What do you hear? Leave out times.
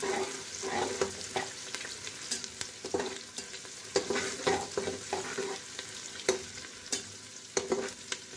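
Sliced onions and whole garlic cloves sizzling in oil in a pressure cooker, frying to a light brown, while a metal spoon stirs them, scraping and clinking against the pot again and again.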